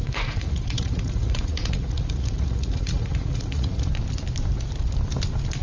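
Wood fire crackling in a fireplace: scattered snaps and pops over a steady low rumble, with one louder pop about a third of a second in.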